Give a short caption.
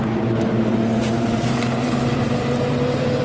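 Mazda RX-8's rotary engine running under power as the car drives along.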